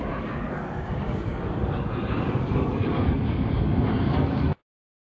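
Steady engine rumble growing a little louder, then cut off abruptly to dead silence about three-quarters of the way through.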